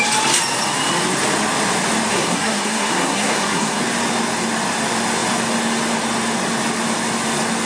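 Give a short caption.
Wayne automated side-loader recycling truck running, with its engine and hydraulics working the cart arm.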